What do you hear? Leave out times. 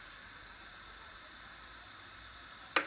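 A gas hob's burner igniter clicking rapidly as the knob is turned, with quick runs of sharp clicks again later, among light clinks of a stainless steel pot and utensils.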